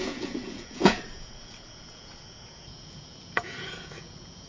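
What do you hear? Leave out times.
A knife chopping vegetables on a wooden cutting board: scattered sharp knocks.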